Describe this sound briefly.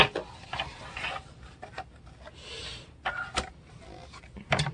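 Paper pages rustling and sliding as a book signature is opened and laid flat on a paper trimmer, with scattered light knocks and taps.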